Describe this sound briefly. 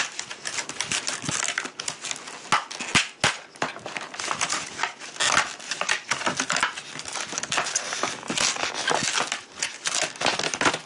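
Stiff plastic packaging being worked off by hand, crinkling, crackling and tearing, with many irregular sharp clicks and snaps.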